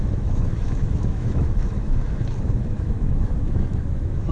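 Wind rushing over the microphone of a bicycle-mounted camera while riding on pavement, a steady rumble. A brief sharp click comes near the end.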